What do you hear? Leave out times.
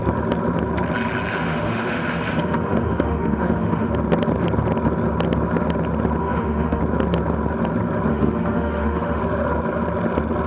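Steady rumble and wind noise from a road bike moving fast on a rough country lane, picked up by a camera mounted on the bike, with many small ticks and knocks from the road surface.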